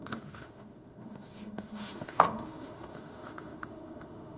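Pages of a thick photo book being turned by hand: paper rustling and sliding, with one sharp snap of a page about two and a half seconds in.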